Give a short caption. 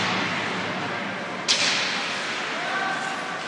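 Ice hockey rink ambience: a steady hubbub of spectators' voices, broken by several sharp cracks of sticks and puck against the ice and boards.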